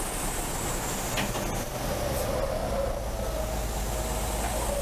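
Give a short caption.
Racing truck's turbo-diesel engine running hard at speed, heard from inside the cab, with heavy road and wind noise. A thin high whine rises and falls several times over the steady rumble.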